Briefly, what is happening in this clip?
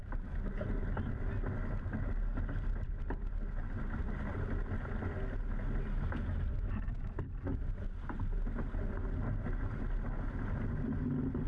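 Sailing yacht under way in strong wind and rough water: a steady low rumble of wind on the microphone and rushing water, broken by scattered knocks and thuds.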